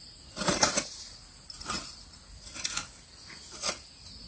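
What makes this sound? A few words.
farm animal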